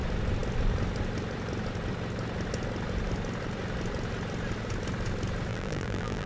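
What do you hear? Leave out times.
Chickens clucking.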